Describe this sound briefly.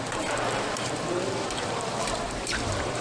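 Oil sizzling on a flat griddle as sorghum hotteok fry under metal press discs: a steady sizzle with scattered crackles and pops.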